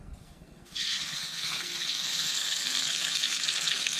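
Fish frying in hot oil in a pan: a loud sizzle starts suddenly about a second in and carries on steadily.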